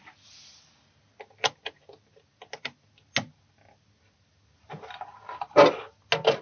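Plastic Lego minifigures and pieces being handled and set into an acrylic display case: scattered small clicks and taps, then a busier clatter of plastic handling from about four and a half seconds in, with one louder knock.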